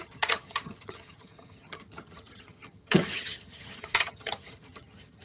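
A sheet of origami paper being folded and creased by hand: scattered crisp rustles and crinkles, with a louder rustle and a thump a little past two and a half seconds in.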